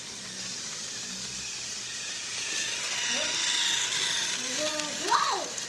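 Battery-powered toy train's motor and gears whirring, growing louder about halfway through as it runs along the track. Short voice-like calls come near the end.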